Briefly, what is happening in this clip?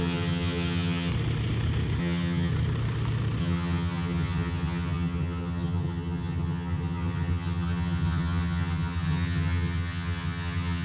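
B.A. Swallow light monoplane's piston engine and propeller running steadily as it taxis.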